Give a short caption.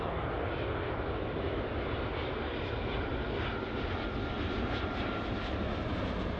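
Jet airliner noise throughout.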